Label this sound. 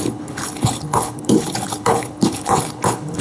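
fork stirring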